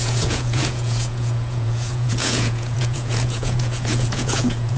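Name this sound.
cardboard box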